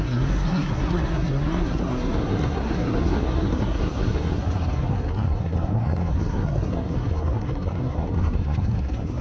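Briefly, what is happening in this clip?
Ultra4 Jeep Comanche race truck's engine running under load on a dirt course.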